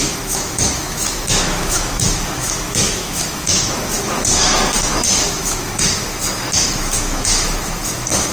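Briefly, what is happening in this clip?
Playing cards dealt one at a time off a deck onto a leather ottoman into piles.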